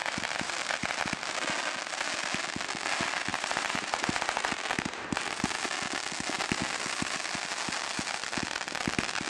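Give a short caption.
Phantom Fireworks consumer multi-shot cakes firing in a continuous finale barrage: a dense, unbroken stream of rapid shots and crackling.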